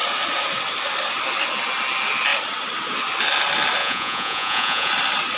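Homemade battery-powered electrofishing shocker, built from transformer coils and capacitors, buzzing steadily as it runs. The high part of the buzz drops out briefly just before the middle, then comes back stronger.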